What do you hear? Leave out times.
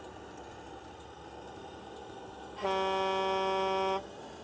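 RC MAN truck model running, its drive sound rising and falling in pitch with the throttle.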